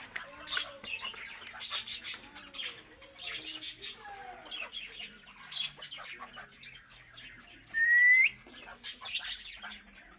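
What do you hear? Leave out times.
Partridges calling: many short chirps throughout.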